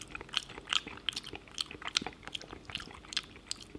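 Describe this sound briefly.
Close-miked chewing of creamy mushroom pasta: soft, wet mouth sounds with many small sharp clicks throughout.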